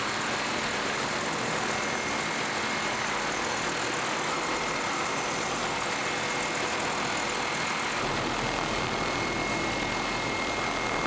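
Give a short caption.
Turbine tour helicopter heard from inside the doorless cabin, spooling up on the pad.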